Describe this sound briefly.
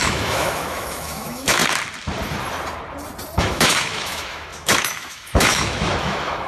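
Gunshots.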